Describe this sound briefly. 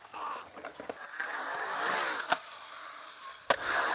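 Skateboard wheels rolling and carving through concrete bowls and transitions, broken by frequent sharp clacks of the board on coping and on landings.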